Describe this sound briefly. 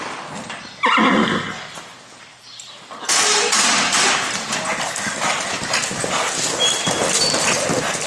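A roping horse shifting its hooves in the box.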